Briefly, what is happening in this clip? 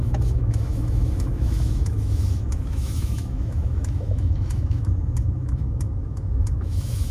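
Steady low rumble of road and running noise inside the cabin of a 2021 Mercedes-Benz S-Class on the move.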